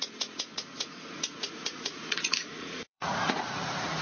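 A hammer taps lightly and quickly on the steel collar that joins a forged rebar spear head to its bamboo handle, about four or five sharp metallic taps a second, coming closer together near the end. About three seconds in the taps cut off abruptly, and a steady background noise with a low hum follows.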